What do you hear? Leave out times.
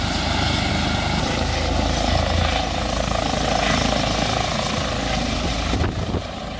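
Eurocopter EC135 helicopter running at high power as it lifts off, a loud steady turbine and rotor noise with a pulsing low rotor beat.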